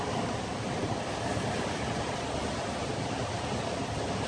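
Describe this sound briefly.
Motor boat under way at slow speed.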